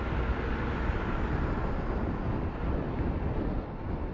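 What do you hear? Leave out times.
Steady traffic rumble heard from a moving motorbike, with tyre and wind noise, as it passes close to a heavy dump truck.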